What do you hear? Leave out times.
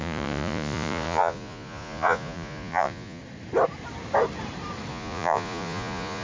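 Cane Corso barking in short, sharp single barks, about eighteen in all, coming in bunches with pauses between, the excited barks of a dog playing for a stick. Steady surf and wind noise lies underneath.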